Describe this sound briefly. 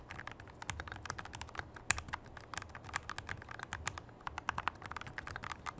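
Typing sound test on a mechanical keyboard with an aluminium case, Krytox 205g0-lubed Akko Starfish linear switches and thick PBT keycaps: fast continuous keystrokes. The clacks are clean, with no spring ping.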